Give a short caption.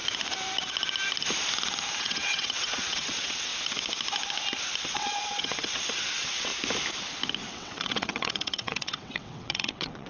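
Wooden mallet tapping a carving gouge as it cuts into a wood relief panel.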